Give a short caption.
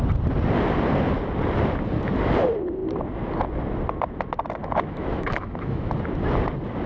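Strong wind rushing and buffeting over the microphone in flight, an uneven roar with scattered crackles.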